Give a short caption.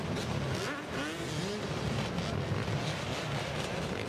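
Several dirt bike and ATV engines running close by in a dense din.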